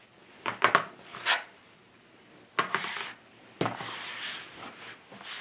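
Cotton fabric rustling and sliding over a cutting mat, with a few light clicks and a sharp clack about three and a half seconds in as a pair of shears is laid down on the mat.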